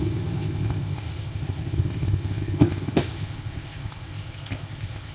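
A small engine running steadily, easing off in the last couple of seconds, with two sharp clicks about two and a half seconds in.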